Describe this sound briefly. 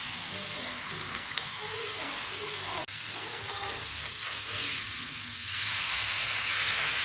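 Ground-beef burger patties sizzling steadily in a cast-iron griddle.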